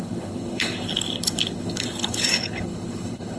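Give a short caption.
Metal knife and fork cutting a boiled varenik on a ceramic plate: a few faint clicks of cutlery on the plate.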